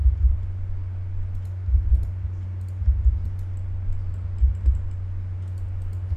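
Computer keyboard keys and mouse buttons being pressed: scattered, irregular clicks and dull taps over a steady low hum.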